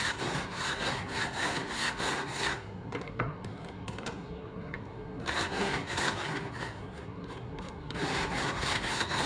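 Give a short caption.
Two metal spatula scrapers chopping and scraping on a frozen steel ice-cream plate, working rolled-ice-cream base and chocolate candy pieces. The scrapers make rapid runs of clacks and scrapes, with quieter pauses between the runs.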